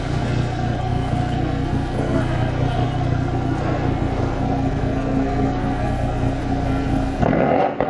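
Ford Focus RS Mk3's 2.3-litre turbocharged four-cylinder running steadily at idle through a Scorpion cat-back exhaust with its bypass valve open (track mode). Near the end the note changes sharply in a quick blip of the revs.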